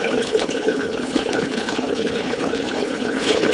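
Drinks being slurped through plastic straws from fast-food cups: a continuous gurgling slurp.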